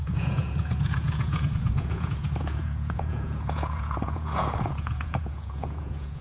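Running footsteps of a paintball player across grass, picked up by a body-worn camera, with scattered sharp knocks over a steady low rumble.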